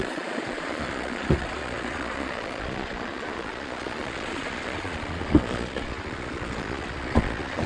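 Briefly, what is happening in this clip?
A small mountain stream rushing steadily down a rocky channel, with a few short knocks scattered through.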